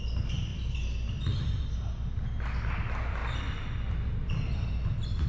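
Basketball game on a hardwood gym floor: sneakers squeak in many short, high chirps while the ball bounces. About two and a half seconds in there is a brief rush of noise, all over a steady low rumble in the hall.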